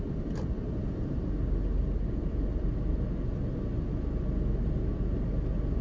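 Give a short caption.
A car driving along a road, heard from inside the cabin: a steady rumble of tyre and engine noise, with a few faint clicks.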